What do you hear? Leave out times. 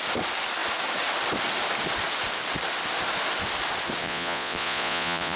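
Heavy rain from a summer cold front.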